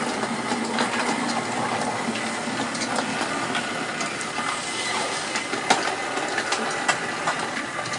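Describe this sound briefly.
Model railway train running along the track.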